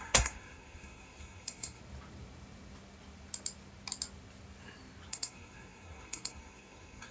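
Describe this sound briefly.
Computer mouse clicks and a few key presses, the clicks often coming in quick pairs like double-clicks.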